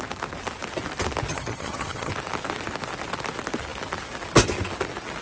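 Steady rain falling, with many fine drops ticking on an umbrella close overhead. One sharp knock stands out about three quarters of the way through, the loudest sound here.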